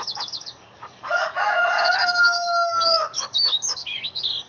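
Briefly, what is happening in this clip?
Farmyard poultry.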